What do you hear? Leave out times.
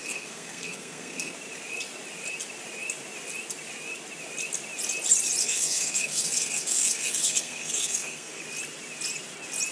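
Desktop label-stripping machine running.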